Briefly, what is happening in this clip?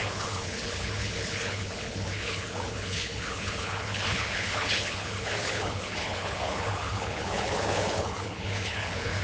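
Kitchen tap running into a plastic bowl and stainless steel sink as dye is rinsed out of a wet cardigan.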